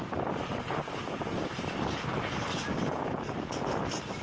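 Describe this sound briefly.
Freight train hauled by a Class 66 diesel locomotive passing close by with a rake of empty open box wagons.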